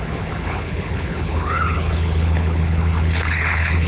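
Splash-pad water spray over a steady low hum, ending in a short, dense burst of splashing as a person steps into the jet of water near the end.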